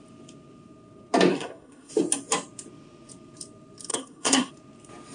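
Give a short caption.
Blue packing tape being peeled off the plastic housing of a printer offset stacker: a run of short, irregular rips and rustles, with the plastic unit knocking lightly as it is handled and turned.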